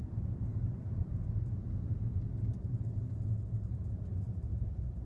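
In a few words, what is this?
car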